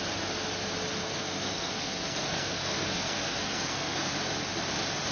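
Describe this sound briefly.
Compact street sweeper running: a steady loud rushing hiss from its suction and brushes, over a low engine hum, as its rotating steel-bristled side brushes scrub the brick pavement.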